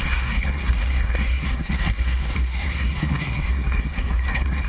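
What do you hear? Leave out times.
Mitsubishi Pajero 4x4 driving hard over desert sand: a loud, continuous low rumble of engine and running gear.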